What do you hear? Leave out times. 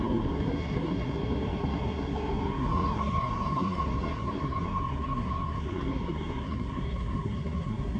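Los Angeles Metro B Line subway train running through the underground station.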